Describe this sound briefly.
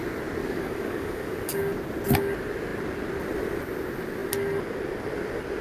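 Low, steady background hiss from an open microphone.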